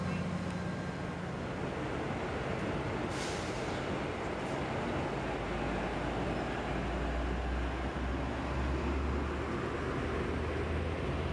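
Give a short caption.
Amtrak diesel passenger train moving through a station: a steady, loud rumble of the diesel locomotive and rolling bilevel coaches.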